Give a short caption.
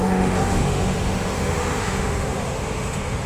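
A lorry drives past close by.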